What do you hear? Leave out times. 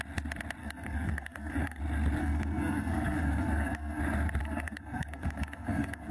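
Loud, steady low noise with dense rattling from an action camera mounted on a mountain bike's front fork while riding over packed snow: the vibration of the knobby front wheel and fork comes straight through the camera body. The uploader puts the unpleasant sound down to a small loose part rattling inside the camera.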